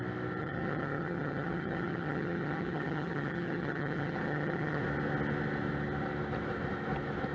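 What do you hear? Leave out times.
Lexmoto Milano scooter's engine running at cruising speed under wind and road noise.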